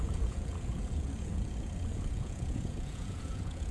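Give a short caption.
Bicycle rolling over paving, heard from a bike-mounted camera as a steady low rumble of road vibration and wind on the microphone.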